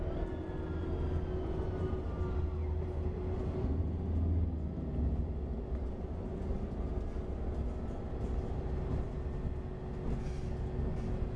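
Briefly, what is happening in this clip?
MAN Lion's City 12C city bus (MAN D1566LOH engine, Voith automatic gearbox) driving.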